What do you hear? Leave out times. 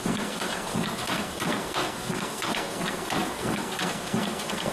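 Bremshe motorized treadmill running with a steady motor hum.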